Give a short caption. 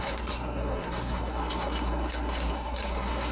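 Scattered light clicks and rustles of a plastic ring binder's sleeves and pages being flipped and handled, with paper dollar bills being slid into a pocket, over a faint steady hum.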